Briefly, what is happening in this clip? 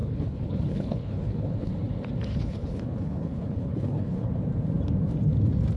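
Steady low rumble of a car driving at an even speed, heard from inside the cabin: engine and tyre road noise.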